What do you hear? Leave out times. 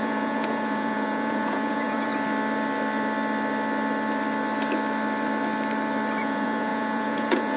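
Steady mechanical hum of a motor, holding several unchanging tones.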